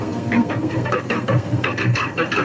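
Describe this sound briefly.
Meat grinder running with a steady motor hum while its auger crushes bars of soap, a dense crackling crunch.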